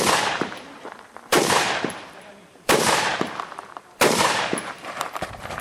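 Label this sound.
rifle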